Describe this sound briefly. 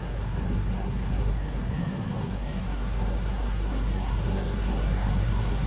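Diesel train engines running steadily at idle, with a low, even hum.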